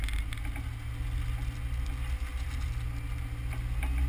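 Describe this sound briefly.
Honda Civic Si (EM1) driving, heard from low beside the front wheel: the engine runs under a deep rumble of road and wind noise.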